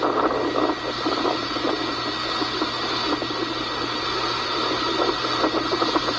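Hurricane-force wind rushing and buffeting the recording microphone, a steady rough noise with rapid fluttering that starts abruptly. It is played back through a small speaker and lacks deep bass.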